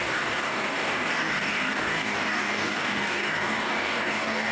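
Dyson Ball Animal 2 upright vacuum cleaner running steadily while pushed over carpet, its motorised brush bar switched on: an even rush of air with a faint high whine.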